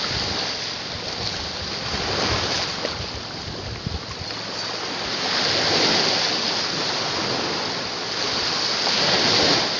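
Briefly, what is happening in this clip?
Sea waves washing in and splashing against shoreline rocks.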